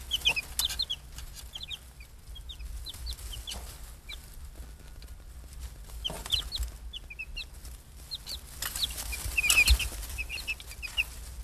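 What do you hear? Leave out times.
A brood of young chicks peeping: many short, high chirps in quick runs, coming and going throughout.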